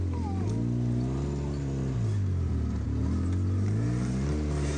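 Polaris side-by-side UTV's engine running under way, its pitch rising and falling with the throttle. It climbs just after the start, dips in the middle, then rises again and holds steady near the end.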